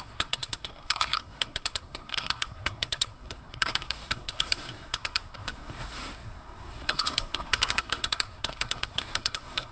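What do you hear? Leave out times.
Ratcheting hand winch being cranked.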